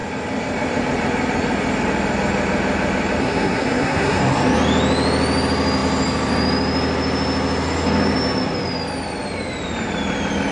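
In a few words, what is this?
diesel engine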